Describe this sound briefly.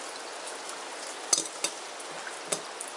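Steady rain pattering.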